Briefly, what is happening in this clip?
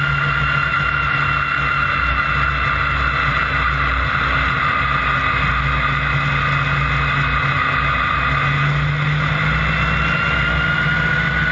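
Snowmobile engine running at high, steady speed under way, its pitch holding with small rises and dips, over a low rumble.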